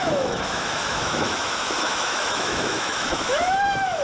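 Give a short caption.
Loud, steady rush of water as a raft slides down the enclosed tube of a family raft water slide.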